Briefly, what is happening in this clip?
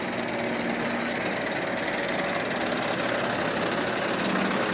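Scania R620 truck's V8 diesel engine idling steadily, growing louder.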